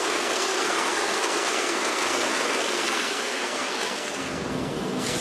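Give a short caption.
NASCAR stock cars' V8 engines running past at speed.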